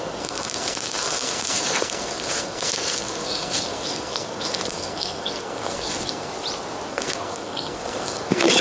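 Shovel working damp soil: scraping and rustling as earth is scooped, then a dull thud about eight and a half seconds in as the blade is driven into the ground. A small bird chirps a quick string of short notes in the middle.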